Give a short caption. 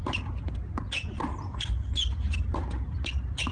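Tennis balls being struck by rackets and bouncing on a hard court during a baseline rally.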